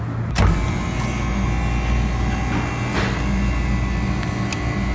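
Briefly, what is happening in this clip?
Soft-serve frozen yogurt machine dispensing into a paper cup.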